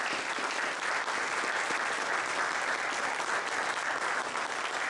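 Audience applauding, a dense steady patter of many hands clapping in a hall.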